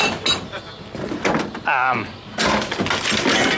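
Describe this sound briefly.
A homemade bicycle built from car parts collapses under its rider.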